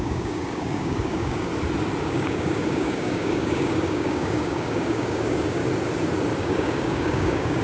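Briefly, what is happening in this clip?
Silty mountain river rushing over a wide gravel bed.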